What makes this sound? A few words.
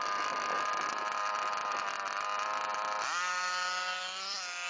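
RC car engine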